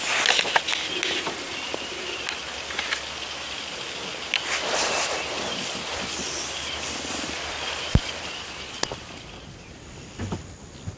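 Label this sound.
ambience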